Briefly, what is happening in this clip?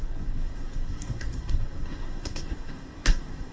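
Computer keyboard keys clicking as a command is typed, with sparse, irregular keystrokes.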